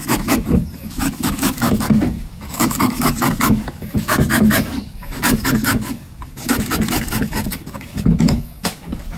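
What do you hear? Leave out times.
A large knife shaving the green husk off a young coconut in a run of irregular rasping, scraping cuts, with a few heavier thumps against the wooden table.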